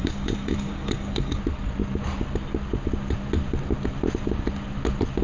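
Recorded log-fire crackling from a virtual fireplace video, played through a TV's speakers: irregular pops and snaps over a steady low hum.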